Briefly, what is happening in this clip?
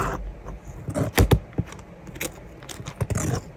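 Handling of plastic-bagged comic books being flipped through in a storage box: soft rustles and scattered clicks.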